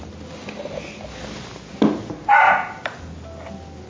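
Lid of a Vitamix blender container being pulled off: a sharp click about two seconds in, then, half a second later, a short, loud, high squeak.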